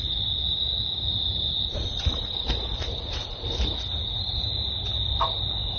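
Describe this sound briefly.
Crickets trilling in a steady, high-pitched chorus.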